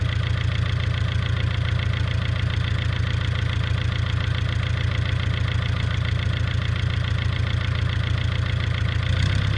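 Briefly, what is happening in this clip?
Fiat 411C crawler tractor's four-cylinder diesel engine idling steadily.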